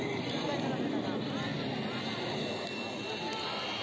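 Jet noise from Surya Kiran BAE Hawk Mk132 trainers flying the display overhead: a loud, steady rush of engine sound, with voices of the watching crowd underneath.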